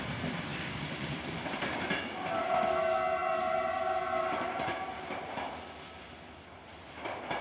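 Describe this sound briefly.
Passenger train receding on its train of coaches, wheel and rail noise fading steadily into the distance with a few faint clacks over rail joints.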